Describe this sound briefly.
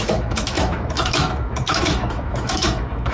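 Metal ring-sizing tooling on a bench press being handled.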